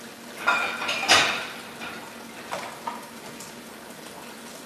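Dishes and kitchen utensils being handled at a sink. A metallic clatter with a ringing tone comes about a second in, followed by a few light knocks.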